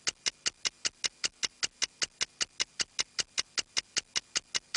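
Rapid, evenly spaced mechanical-sounding ticking, about six ticks a second, each tick short and sharp.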